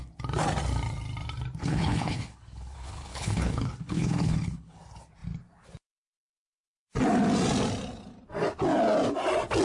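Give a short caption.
Tiger roaring: a long run of rough, low roars and growls, one after another.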